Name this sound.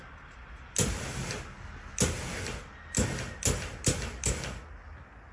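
flame machine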